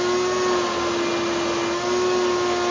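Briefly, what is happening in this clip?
Shop vac running with a steady motor whine.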